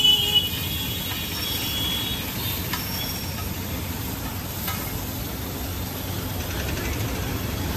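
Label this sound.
traffic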